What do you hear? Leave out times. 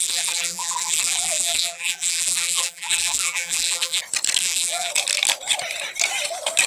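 Crackling, tearing rasps of adhesive tape being pulled off its roll and wound round a bamboo pole, with the plastic of a cut bottle crinkling; irregular crackles throughout.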